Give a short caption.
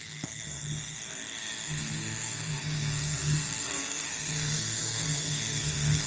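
Electric tattoo machine buzzing as the needle works along the stencil line, swelling and fading in stretches.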